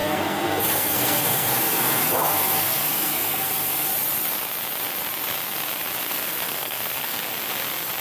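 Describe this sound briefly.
Robot-mounted fiber laser cutting head cutting through a pressed steel motorcycle part: a steady rushing hiss of the cut and its gas jet, throwing sparks, with machine noise behind it.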